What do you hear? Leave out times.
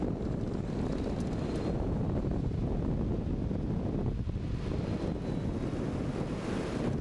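Heavy wind buffeting on the microphone of a fast-moving electric bike.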